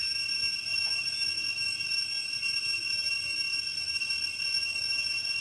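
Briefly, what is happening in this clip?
A steady high-pitched whine with a fainter, higher tone above it runs unbroken over a low rumble.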